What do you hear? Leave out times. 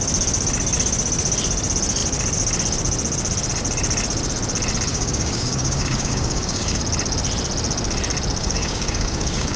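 A steady, high-pitched insect chorus, with faint repeated strokes of a deshedding brush rasping through a dog's coat.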